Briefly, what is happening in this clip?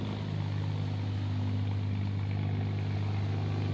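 Diesel engines of river barges passing close through a sluice gate, a steady deep hum.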